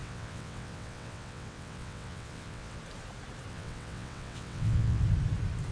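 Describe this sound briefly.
Steady rain falling, with two low rolls of thunder.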